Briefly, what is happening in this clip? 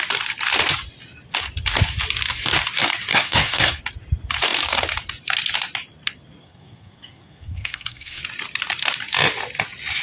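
Plastic bouquet wrapping sheets crinkling and rustling as they are handled and folded.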